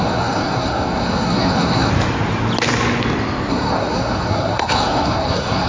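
Two sharp leather pops about two seconds apart: a fastball smacking into the catcher's mitt a little past the middle, then the return throw snapping into the pitcher's glove.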